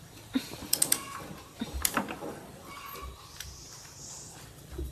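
Small mechanical parts or tools being handled: a quick run of three sharp clicks about a second in, another click a second later, then faint clatter.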